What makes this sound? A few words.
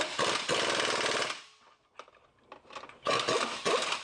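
impact wrench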